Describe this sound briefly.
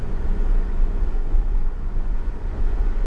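A taxi's engine and tyre noise heard from inside the cabin while driving: a steady low rumble.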